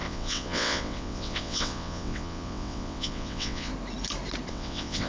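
Bites into a chocolate-coated Helados Mexico banana ice-cream bar: a few short, sharp cracks of the crisp chocolate shell, with chewing and a softer, wetter bite about half a second in.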